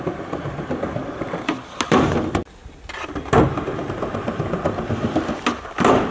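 Sharp knocks of feet landing on the metal roof of an old train car, over a steady noise; the loudest knock comes about five and a half seconds in, as a person lands a jump across the gap between two cars.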